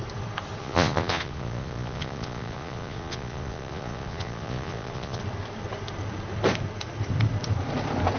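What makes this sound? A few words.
firecracker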